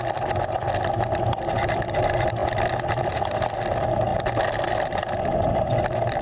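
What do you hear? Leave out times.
Steady rush of wind and rolling noise on a bike-mounted camera during a mountain bike ride on a dirt trail, with constant small rattles and knocks from the tyres and bike over the rough ground.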